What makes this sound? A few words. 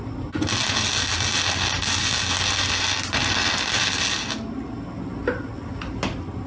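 welder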